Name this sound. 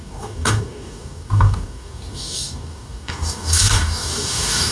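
tape dispenser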